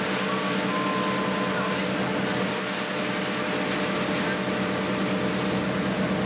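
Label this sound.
boat engine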